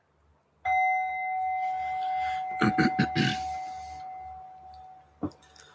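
A meditation bell struck once about half a second in, ringing with a clear tone that fades slowly over several seconds to mark the start of a meditation session. A brief knock near the end.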